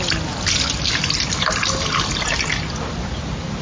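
Coconut water running in a thin stream from a hole in a fresh green coconut into an aluminium pot of snails, trickling and dripping onto the shells. The flow thins out in the last second.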